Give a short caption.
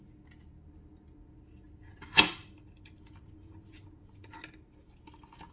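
Unboxing handling noises: a smartwatch, its charging cable and cardboard packaging picked up and set down on a wooden desk. Scattered clicks and taps, with three sharp knocks much louder than the rest and a few short rustles of card and paper, over a faint steady hum.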